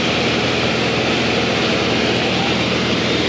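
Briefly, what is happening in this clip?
Steady drone of a small propeller airplane's engine and propeller heard inside the cabin, holding an even pitch and level with a constant rushing of air over it.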